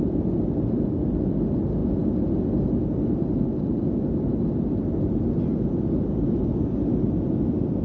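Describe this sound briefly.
Steady cabin roar inside a Boeing 737-300 in the climb after takeoff: the CFM56-3 engines and rushing airflow heard from a window seat over the wing, a low, even rumble.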